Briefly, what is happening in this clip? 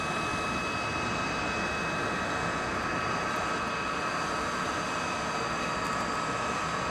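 Jet engine noise.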